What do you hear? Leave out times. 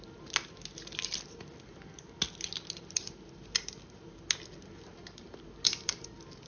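Protective plastic stickers being peeled off a stainless steel watch bracelet: scattered short crackles and tearing sounds with small clicks.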